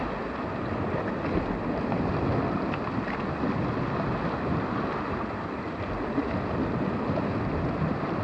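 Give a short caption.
Steady rushing noise of wind and ocean surf, with no distinct events standing out.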